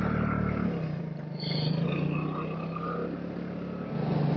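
A 2007 Vespa LXV 150 scooter's single-cylinder four-stroke engine running under way. The engine note drops off about half a second in, stays low, and picks up again near the end.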